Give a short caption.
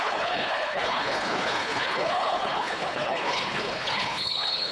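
Spectators talking in a gymnasium during a basketball game, with the ball bouncing on the hardwood court.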